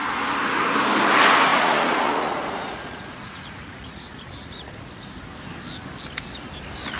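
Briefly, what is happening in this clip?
A road vehicle passing.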